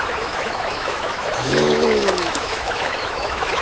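Water trickling and sloshing as a beaver hauls itself out of the pond onto its dam with a dripping load of mud and weed. About halfway through comes one short, low, voice-like tone that bends in pitch.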